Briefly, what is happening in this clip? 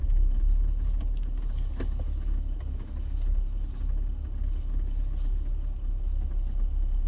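Jeep driving off-road.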